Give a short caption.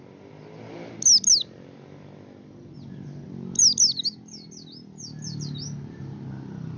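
A caged white-eye (pleci) calling in its ngecal style.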